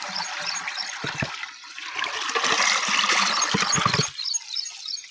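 Canal water pouring through a concrete pipe outlet, with dull knocks as a concrete gate plate is worked into the pipe mouth. The water noise cuts off suddenly about four seconds in as the outlet is shut.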